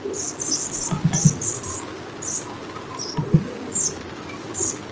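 Computer mouse clicking: scattered light clicks, with a quick run of three about a second in.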